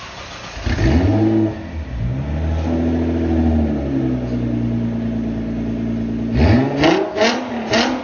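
Nissan GT-R R35 NISMO's twin-turbo V6 through an Armytrix aftermarket exhaust starting up about half a second in, flaring and then settling to a steady idle that eases down in pitch. From about six and a half seconds in it is blipped in quick revs with sharp cracks among them.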